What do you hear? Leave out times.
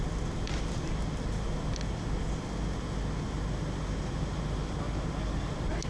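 Steady low outdoor rumble, with five short sharp clicks scattered through it.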